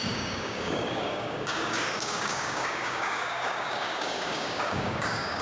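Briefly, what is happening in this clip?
Table tennis balls clicking off bats and tables in quick, irregular succession, from this rally and the other tables in play, over a steady murmur of voices in a large sports hall.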